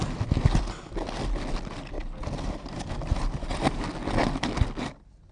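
Shredded kraft paper filler being pushed and tucked by hand inside a corrugated cardboard box: a dense crinkling rustle that stops about four and a half seconds in.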